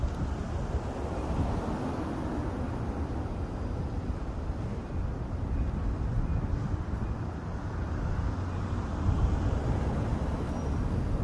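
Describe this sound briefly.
Outdoor city street ambience.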